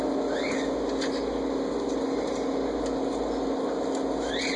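Two short, high kitten mews, each rising and falling, about half a second in and again near the end, over a steady background hum.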